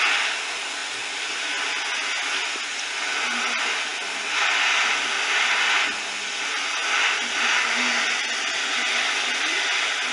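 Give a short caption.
Airbrush spraying black primer: a steady hiss of compressed air whose level rises and falls a little as the spraying goes on.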